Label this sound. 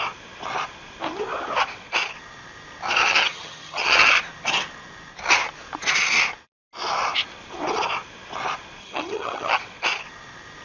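serval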